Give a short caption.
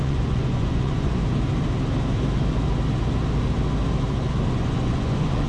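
Helicopter in flight heard from inside the cabin: steady engine and rotor noise with a low hum, unchanging throughout.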